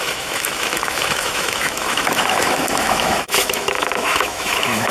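Light rustling with a few scattered clicks. After an abrupt cut about three and a half seconds in, dry fallen leaves crackle and rustle in quick clusters as people move and kneel in the leaf litter.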